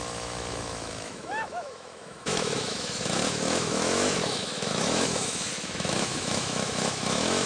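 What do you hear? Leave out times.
Small gasoline engines of drift karts revving up and down as they are driven hard.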